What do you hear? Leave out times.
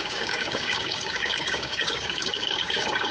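A stream of water pouring into a plastic bucket already partly full of water, a steady splashing rush.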